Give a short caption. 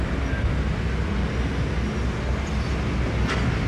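Heavy construction machinery running steadily, a low engine rumble, with a few sharp clicks and knocks scattered through it.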